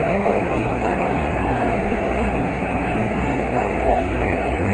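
Steady rushing of water pumped in a thin sheet up a FlowRider's wave ramp.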